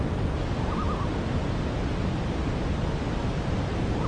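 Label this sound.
river rapids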